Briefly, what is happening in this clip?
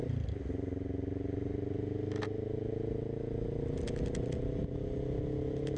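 Suzuki GS500's air-cooled parallel-twin engine through a Dominator GP1 aftermarket exhaust, idling with a steady low rumble.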